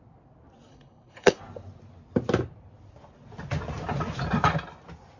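Two sharp knocks about a second apart, then rustling as hands rummage through items in a plastic storage tote.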